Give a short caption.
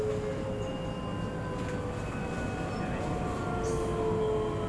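JR West 521 series electric train running, heard from the cab: a steady low hum with scattered rail clicks.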